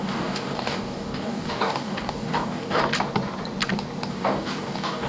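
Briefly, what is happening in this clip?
Computer keyboard and mouse clicks: irregular, scattered taps as values are typed and confirmed, over a low steady hum.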